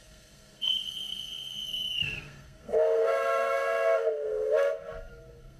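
A guard's whistle sounds one shrill steady note for about a second and a half, dropping in pitch as it cuts off. The 1897 Baldwin steam locomotive No. 1 then answers with its chime whistle, several notes sounding together for about two seconds: the guard's signal to depart and the engine's reply.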